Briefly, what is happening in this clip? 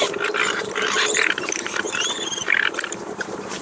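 Leafy wild lettuce stalks rustling and crackling as they are pulled and gathered into an armful by hand, in irregular bursts.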